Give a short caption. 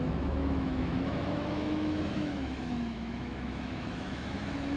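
Engine cooling fan of a Volvo B7TL double-decker bus with a hoover-like whine.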